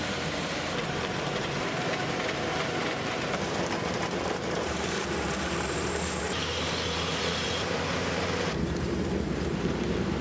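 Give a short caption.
Diesel engines of road-repair machinery running: a road-milling machine and a road roller, steady and loud.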